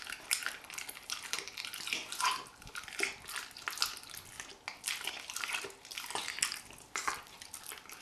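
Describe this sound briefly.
Weimaraner puppy chewing a raw chicken wing held in a hand: irregular wet crunching and smacking.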